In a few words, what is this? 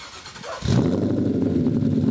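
car exhaust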